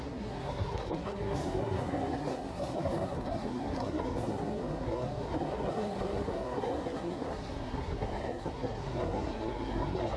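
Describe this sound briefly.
Freight train of tank cars and covered hoppers rolling past at close range: a loud, steady rumble of steel wheels on rail, with scattered clicks and clatter from the wheels and cars.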